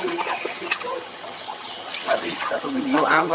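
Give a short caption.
Insects singing in a steady, high-pitched chorus that does not change.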